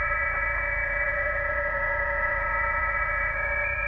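Several PSK31 digital-mode signals on the 20 m band, heard as the receiver's audio: a stack of steady tones at different pitches over band hiss. Each tone is a separate station. One tone drops out and another comes in shortly before the end.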